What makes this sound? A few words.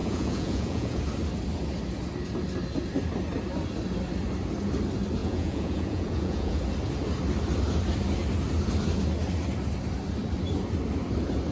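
freight train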